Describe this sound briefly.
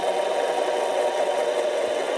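Harbor Freight 93212 7x10 mini lathe running under cut.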